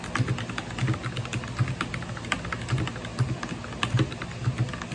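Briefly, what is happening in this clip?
Typing on a Vissles V84 wireless mechanical keyboard.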